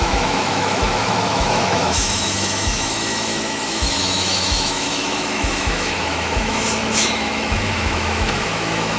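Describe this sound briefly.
Table saw running and ripping hardwood boards: a steady, dense sawing noise with a few sharp clicks, changing abruptly a couple of times as one cut gives way to the next.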